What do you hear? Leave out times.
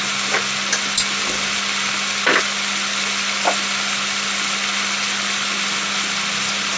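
Cabbage and carrots sizzling in a nonstick wok with a steady hiss, while a wooden spatula knocks and scrapes against the pan in scattered taps.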